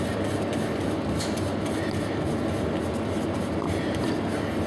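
Gloved hands unwinding a Track C1 piston pump's plunger assembly by hand: faint rubbing and handling over a steady hiss, with two light clicks, about two seconds in and again near four seconds.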